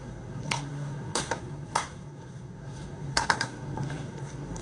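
Metal spoon stirring a thick white-sauce-and-vegetable mixture in a ceramic bowl, clinking against the bowl at irregular moments, with a quick run of clinks about three and a half seconds in. A faint steady low hum runs underneath.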